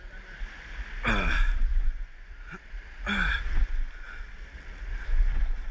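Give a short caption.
Ocean surf and wind rumbling steadily on an outdoor microphone, with four brief voice sounds from the fishermen spread through it.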